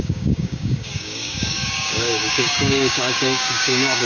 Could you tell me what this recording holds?
Soundscapes > Urban
bruit de bricolage
sound of circular saw and urban building
saw, tool